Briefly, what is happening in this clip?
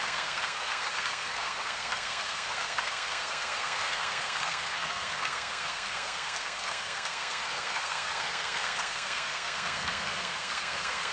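Steady, heavy rain falling in a thunderstorm.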